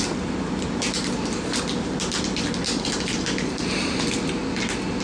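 Plastic snack wrapper crinkling in scattered small clicks as it is handled and tugged at to get it open, over a low steady room hum.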